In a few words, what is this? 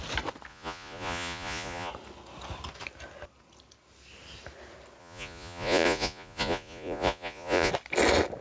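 chewing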